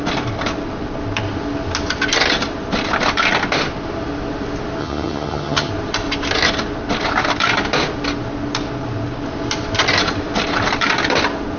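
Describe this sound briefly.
Coins clinking and clattering through a drinks vending machine's coin mechanism in several bursts of sharp metallic clicks, over a steady hum.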